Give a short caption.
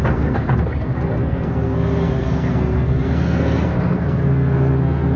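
KATO crawler excavator's diesel engine running steadily under digging load, heard from the operator's cab while the bucket scoops and levels wet mud.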